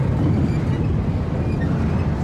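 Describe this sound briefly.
Double-stack intermodal freight train's well cars rolling past close by: a steady, loud low rumble of steel wheels on rail.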